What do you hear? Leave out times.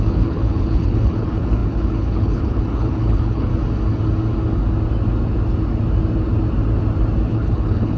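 Road noise inside a moving vehicle at highway speed.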